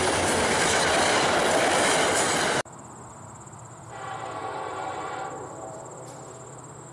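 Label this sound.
train horn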